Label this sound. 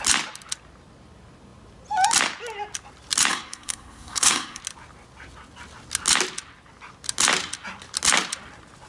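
air pistol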